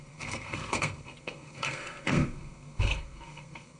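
Plastic LEGO Technic car models being handled and set down on a tabletop: a few light clicks, a sharper knock a little past two seconds in, and a dull thump about three seconds in.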